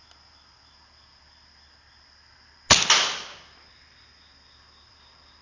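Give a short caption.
Air rifle shot at a rat.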